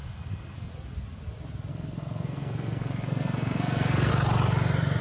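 A motor vehicle passing close by. Its engine grows louder, peaks about three and a half to four and a half seconds in, then eases a little.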